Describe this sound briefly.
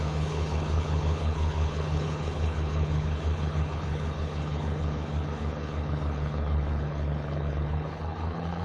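Class 143 Pacer diesel railbus pulling away from the platform.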